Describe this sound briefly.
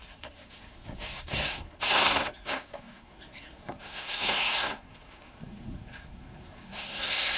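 Cordless drill run in four short bursts into the edge of a furniture laminate board, its motor whine rising and falling with the trigger.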